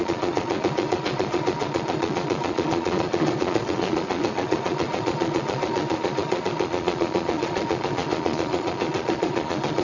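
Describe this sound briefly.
CNY E960 computerized embroidery machine stitching a test design at a steady, even pace.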